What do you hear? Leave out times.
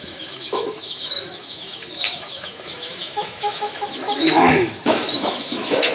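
Close eating sounds: chewing and fingers working rice on a steel plate, with short clicks and smacks.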